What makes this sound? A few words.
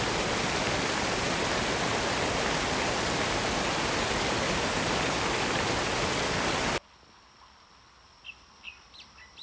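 rain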